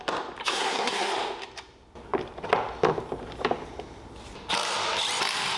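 Small Milwaukee cordless driver spinning out 8 mm bolts from an engine's air box, in a short run early on and a steady longer run starting about two thirds of the way in. In between, plastic air-box parts knock and click as they are lifted off.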